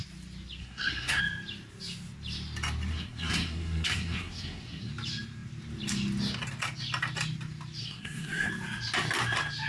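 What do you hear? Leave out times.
Aviation tin snips cutting thin tin-can sheet metal, the blades closing with sharp metallic clicks at irregular intervals over a low rumble.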